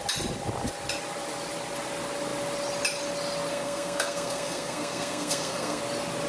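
Spoons and forks clinking and scraping against plates during a meal: several separate clinks over a steady background hum.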